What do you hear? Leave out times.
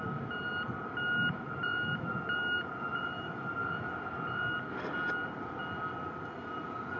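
Container-terminal warning alarm.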